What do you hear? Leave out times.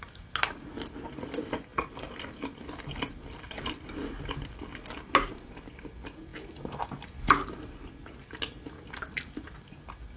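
Close-miked wet chewing and mouth sounds of eating pad see ew, soft stir-fried wide rice noodles with Chinese broccoli, made up of irregular wet smacks and clicks.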